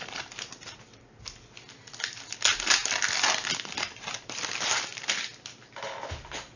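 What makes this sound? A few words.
foil wrapper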